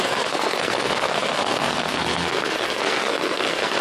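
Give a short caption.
Heavy rain falling on a tarp shelter, heard from beneath it as a steady, dense patter of drops.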